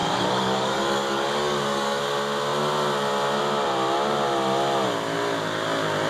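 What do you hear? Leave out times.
Supercharged engine of a super modified two-wheel-drive pulling truck running at full throttle under load.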